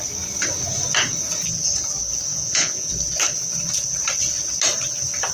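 A wooden spatula stirs squid simmering in adobo sauce in a pan, knocking sharply against the pan about five times, over a steady high-pitched whine.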